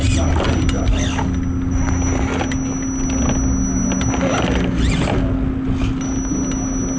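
An Axial SCX10 radio-controlled crawler's electric motor and geared drivetrain whining as it crawls slowly over rock, rising and falling in pitch a couple of times. Scattered clicks and scrapes of the tyres and chassis on the rock run through it.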